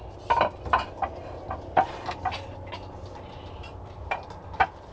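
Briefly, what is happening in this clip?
Scattered knocks and clatters of objects being handled, a few sharper ones standing out, over a steady low rumble.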